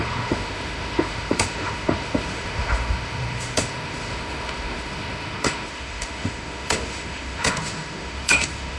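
A series of sharp knocks at uneven intervals, about six loud ones a second or two apart in the second half, with fainter taps between.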